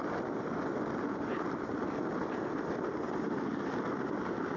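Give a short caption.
Zipfy plastic mini-luge sled sliding fast over packed snow: a steady scraping hiss and rumble of the sled's hull on the snow.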